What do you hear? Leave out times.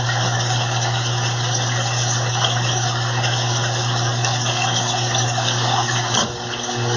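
Brastemp BWL11 top-load washing machine draining: its drain pump runs with a steady low hum.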